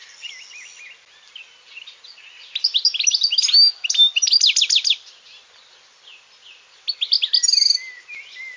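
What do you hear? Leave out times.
European goldfinch singing: high-pitched, rapid twittering phrases in six bursts.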